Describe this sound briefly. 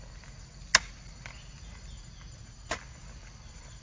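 Hand hoe chopping and scraping into loose soil.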